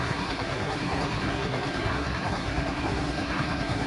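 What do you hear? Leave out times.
Concrete mixer's small engine running steadily at an even speed, a constant mechanical rumble.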